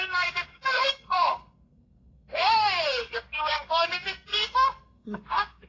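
Speech only: a person talking, with a pause of about a second near the middle.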